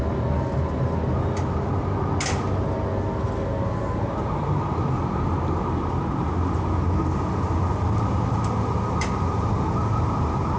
Gdyńskich Kosynierów, Danzig, Polen - Ulica Gdyńskich Kosynierów, Gdańsk - different sirens
Ulica Gdyńskich Kosynierów, Gdańsk - different sirens. [I used Olympus LS-11 for recording]